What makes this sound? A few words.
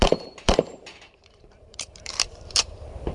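pistol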